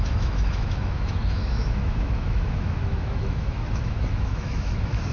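Steady outdoor background noise: a low, unsteady rumble under an even hiss, with a faint high chirp about one and a half seconds in.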